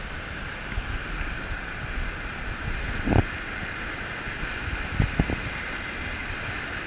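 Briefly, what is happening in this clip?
Rushing mountain stream tumbling over rocks: a steady, even rush of water.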